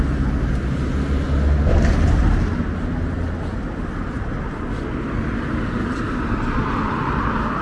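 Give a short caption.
Road traffic.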